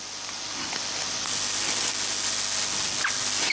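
Hiss of room noise that grows gradually louder, with a few faint ticks.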